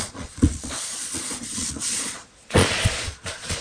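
Paper rustling and soft handling knocks as hands work a sticker onto a spiral-bound planner page and smooth the pages flat, with a louder knock about half a second in and another cluster near three seconds.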